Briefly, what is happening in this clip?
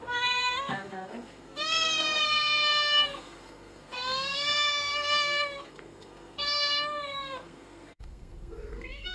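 Cats meowing.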